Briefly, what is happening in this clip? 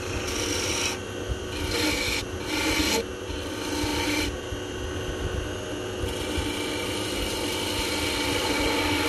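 Ebony spindle turning on a wood lathe while a hand-held spindle gouge cuts it, making a steady scraping hiss.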